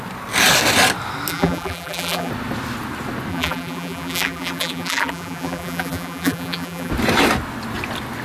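Handling clicks and plastic rattles from a Stihl chainsaw as its tank cap is twisted loose and lifted off: a string of short clicks and a few brief rustles over a steady low hum.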